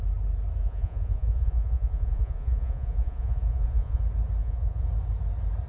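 Three Canadian Pacific diesel-electric locomotives running at slow speed with a light train: a steady low rumble.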